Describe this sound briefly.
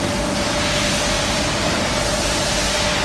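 Steady machinery noise of an industrial powder-coating line for aluminium wheels.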